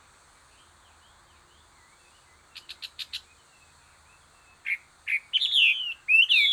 Hong Kong Trail Sec., Hong Kong - H021 Distance Post
The twenty-first distance post in HK Trail, located at the Southeast of Chi Fu Valley. Rarely closely recorded the duet of Chinese hwamei; You may also hear the busy traffic of Pokfualm Road in the open view.
港島徑第二十一個標距柱，位於置富山谷東南方。罕有地超近距離錄到野生畫眉的雙唱口; 由於位置開揚，也能聽到薄扶林道繁忙的交通。
#Bird, #Cicada